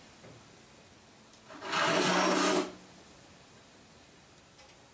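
A Hishiki Japanese rip saw makes a single cutting stroke into a board, about two seconds in, starting the kerf for a dovetail pin.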